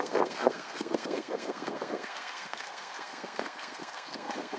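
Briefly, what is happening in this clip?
Hoofbeats of a ridden Thoroughbred cantering on the soft sand footing of a riding arena.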